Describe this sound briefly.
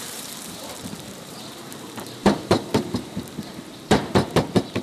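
Paratha frying in oil on a flat griddle, a steady sizzle, with metal spatulas clacking on the griddle.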